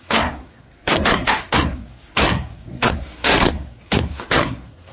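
Kitchen knife chopping a red onion on a cutting board: sharp knocks of the blade striking the board, about two a second at an uneven pace.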